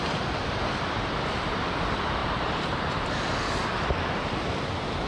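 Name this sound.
weir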